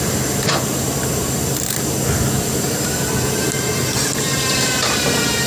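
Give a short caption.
About half a dozen short, sharp clicks and taps as tools and fingers work the screw terminals and metal enclosure of a planer's magnetic contactor, over a steady background hum.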